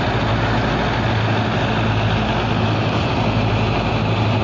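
Tractor-driven wheat thresher running steadily while threshing wheat, powered by a Belarus tractor's diesel engine through a long flat belt: a loud, even machine noise over a constant low engine hum.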